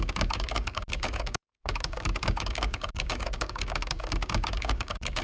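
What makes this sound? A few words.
keyboard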